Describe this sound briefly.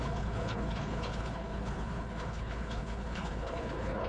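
Tractor engine running steadily while pulling a hay rake, with a constant clattering rattle of many quick clicks from the rake.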